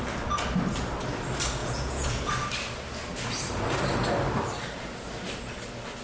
Oststadt, Hannover, Deutschland - Cash machine room